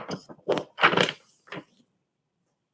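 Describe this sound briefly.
Scissors snipping through a sheet of heat transfer vinyl on its plastic carrier, with crackling and rustling of the sheet as it is handled.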